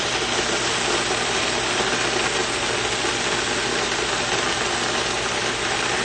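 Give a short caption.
Paella rice and stock simmering in a wide pan, a steady sizzling, bubbling hiss as the last of the liquid cooks off.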